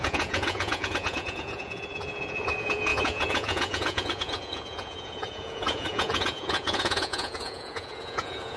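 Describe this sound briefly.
A British Rail Class 20 locomotive's English Electric diesel engine cold-starting.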